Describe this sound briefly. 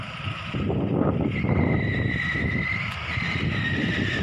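Engine and road noise of a moving vehicle, a steady rumble throughout.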